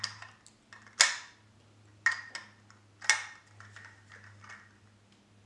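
Metal bullet-shaped whiskey stones clicking against each other and their plastic revolver-cylinder holder as they are pushed in and pulled out: a handful of sharp clicks about a second apart, the loudest a little over half a second in, then a few lighter ticks.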